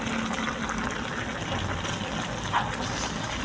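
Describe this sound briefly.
Chopped litson pork cooking in a wok in its vinegar-and-fish-sauce liquid, a steady bubbling hiss.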